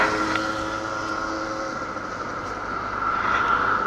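Road traffic passing close by. One vehicle's engine fades away over the first couple of seconds, and another grows louder near the end, over a steady high tone.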